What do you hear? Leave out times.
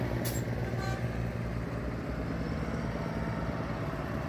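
A heavy vehicle engine idling steadily.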